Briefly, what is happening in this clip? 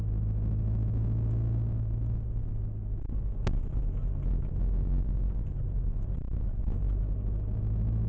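Car engine and road noise heard from inside the cabin.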